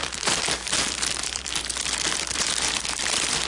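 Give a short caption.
Clear plastic garment bags around knit sweaters crinkling and rustling as they are handled.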